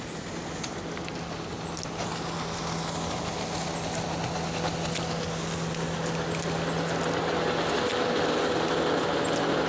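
Boat motor running with a steady hum, growing gradually louder.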